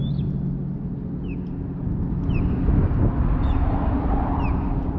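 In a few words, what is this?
traffic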